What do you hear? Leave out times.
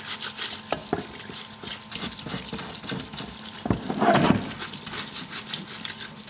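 Cleaning fluid pouring from a parts-washer nozzle over a magnesium Porsche 915 transmission case while a brush scrubs it in bursts of quick strokes.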